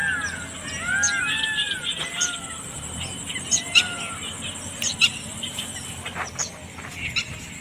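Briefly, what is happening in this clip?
Birds calling.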